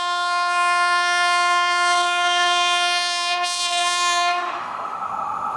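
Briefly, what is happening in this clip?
Indian Railways electric locomotive in WAP-5 livery sounding its horn in two long multi-tone blasts.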